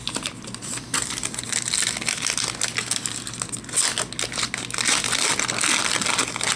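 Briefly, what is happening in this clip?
Foil trading-card pack being torn open and crinkled by hand.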